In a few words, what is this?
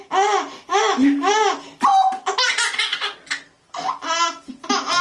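baby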